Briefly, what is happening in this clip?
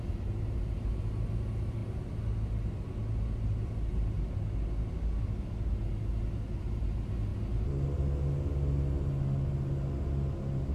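A single-engine light aircraft's piston engine and propeller drone steadily, heard from inside the cockpit.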